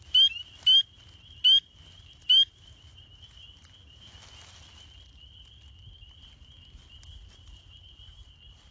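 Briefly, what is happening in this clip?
Spring peepers calling. A nearby male gives loud, short, rising peeps in runs.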